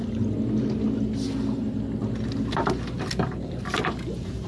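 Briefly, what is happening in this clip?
A motor runs steadily with a low hum throughout.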